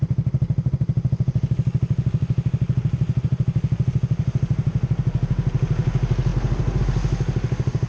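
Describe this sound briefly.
Motorcycle engine idling close to the microphone with a steady, even beat.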